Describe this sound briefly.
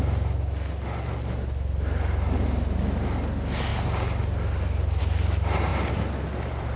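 Wind on the microphone: a steady low rumble.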